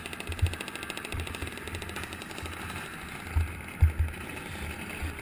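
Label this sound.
motorcycle engine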